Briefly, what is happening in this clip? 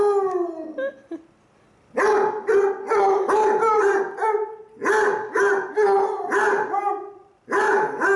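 Two basset hounds baying back and forth in bouts of short barking howls, one with its head thrown back.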